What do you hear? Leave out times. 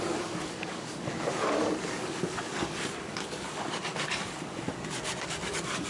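Cloth rag rubbing and wiping over the cast-iron crankcase of a Lister D stationary engine, with scattered small clicks and knocks as the rag and gloved hands work over the metal.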